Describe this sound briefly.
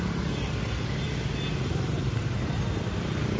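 Engines of motorcycles and cars in slow motorcade traffic, running and revving up and down.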